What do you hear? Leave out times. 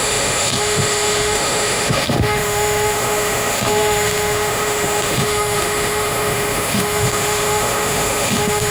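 Lego Technic great ball contraption elevator running: a small electric motor whines steadily as it turns the lift's gear train, with many irregular clicks and knocks from small plastic balls being lifted and dropping.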